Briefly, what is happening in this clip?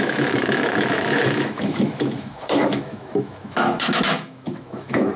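Metal clicks and clinks as the jaws are wound out of a three-jaw lathe chuck with its chuck key.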